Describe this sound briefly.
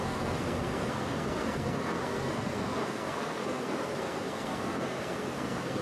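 Motorboat running steadily under way, its engine a low steady drone under the rush of water along the hull, with wind on the microphone.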